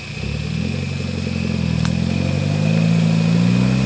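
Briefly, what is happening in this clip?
An off-road vehicle's engine pulls up a muddy trail.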